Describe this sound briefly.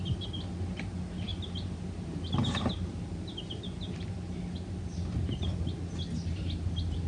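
Young domestic chicks peeping softly: many short, high cheeps scattered throughout, over a low steady hum. There are a few brief taps.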